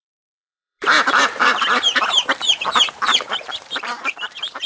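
A group of ducklings calling: many short, overlapping calls start about a second in and thin out and fade near the end.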